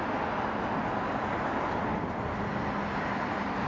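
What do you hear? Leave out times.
Road traffic running past close by.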